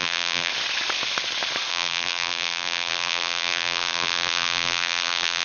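Quail pieces deep-frying in hot oil in a wok: a steady sizzle with many small crackling pops.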